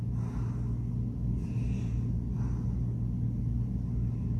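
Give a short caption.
Steady low background hum.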